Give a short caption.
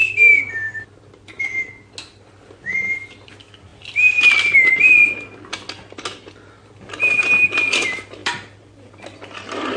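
A person whistling a few short, wavering notes in broken phrases, amid light clacks of wooden toy train track pieces being handled and fitted together.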